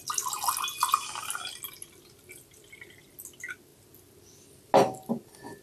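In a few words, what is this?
water pouring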